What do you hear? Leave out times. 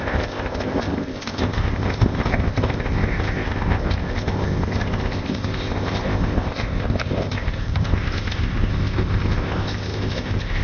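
Trek Remedy 27.5 full-suspension mountain bike riding fast down dry dirt singletrack: steady tyre and trail noise with frequent knocks and rattles from the bike over bumps, under heavy wind rumble on the microphone.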